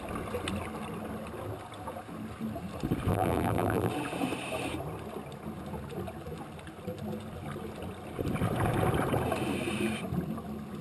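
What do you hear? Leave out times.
Scuba regulator exhalations underwater.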